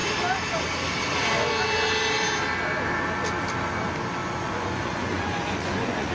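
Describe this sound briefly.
Magician's large circular buzz saw running: a steady whirring with whining tones.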